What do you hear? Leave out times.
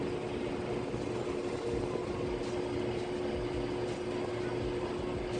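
Economizer damper actuator motor humming with a steady tone as it drives the outside-air damper open during a checkout test, over the steady rumble of the rooftop HVAC unit.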